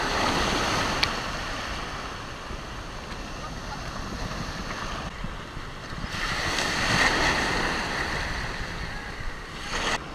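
Shallow ocean surf breaking and washing around a camera held at water level, with wind on the microphone. The wash swells louder twice: right at the start and again from about six seconds in.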